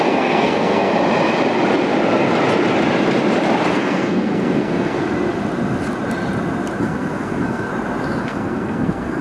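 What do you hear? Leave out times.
Passenger train coaches running past at speed, wheels rumbling on the rails.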